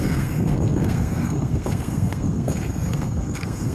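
Footsteps and handheld-camera handling noise as a person walks outdoors, an irregular low rumble with scattered light knocks. A faint steady high-pitched tone runs beneath it.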